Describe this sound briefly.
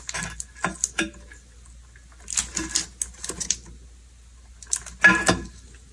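Plastic wiring-harness connectors and wires being handled and pushed onto a refrigerator control board: irregular small clicks and rattles.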